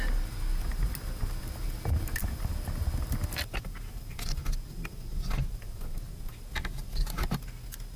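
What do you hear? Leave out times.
Irregular light metal clicks, taps and small rattles of a hose clamp being handled and tightened with a screwdriver on a rubber vent hose.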